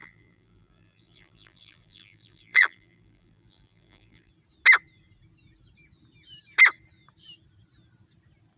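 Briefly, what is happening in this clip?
Grey francolin calls.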